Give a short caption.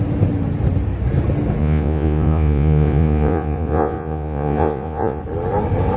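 Several historic racing-car engines running together, idling rough and loud.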